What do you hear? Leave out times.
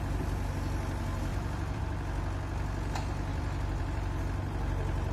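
Diesel engines running steadily: a Hitachi UH025 tracked excavator working its arm and bucket.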